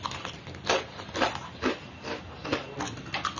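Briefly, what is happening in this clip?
Close-miked crunchy eating.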